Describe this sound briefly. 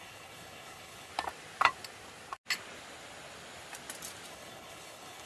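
A few sharp clinks and knocks of small hard objects being handled.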